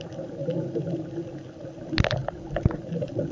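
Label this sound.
scuba bubbles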